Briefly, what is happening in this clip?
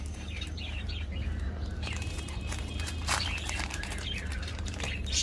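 Plastic candy wrappers and packaging crinkling and rustling in the hands, in irregular bursts with occasional sharp crackles, over a steady low hum.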